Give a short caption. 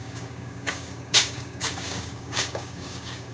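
A string of knocks and light clatter from objects being picked up and moved on a workbench.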